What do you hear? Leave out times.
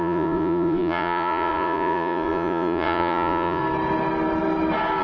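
Clock-tower bells tolling.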